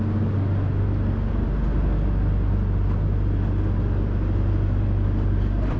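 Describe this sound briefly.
Underground metro train rumbling at the platform and pulling away.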